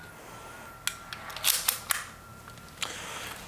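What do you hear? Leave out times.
Metallic clicks and clacks in several quick irregular clusters as a lever-action CO2 airsoft rifle is handled and readied for the next string of shots.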